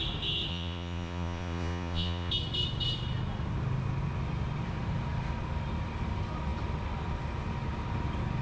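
Steady rumble of street traffic, with a high-pitched vehicle horn sounding for about a second at the start and then three short toots about two seconds in.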